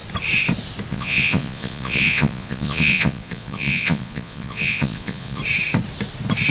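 Four-cylinder common-rail diesel engine of a Mercedes Vito 115 CDI running, heard close up under the vehicle, with a regular short hissing pulse repeating a little more than once a second and light clicks between.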